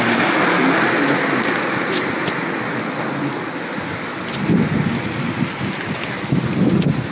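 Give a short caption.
A car passing on the street.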